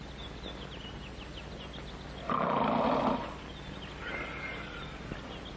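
A loud snore about two seconds in, lasting under a second, followed by a faint breath out.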